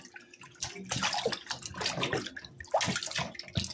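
Water sloshing and splashing in a stainless steel sink as a hand rubs and washes raw pork ribs in vinegar water, in irregular splashes.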